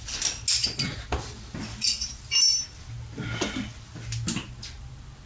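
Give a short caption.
Metal hand tools clinking: a socket and wrench being handled and fitted.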